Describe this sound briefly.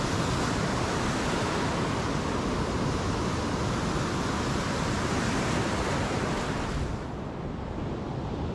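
Big ocean surf breaking close by and churning whitewater rushing around the shallows: a continuous heavy rush of noise.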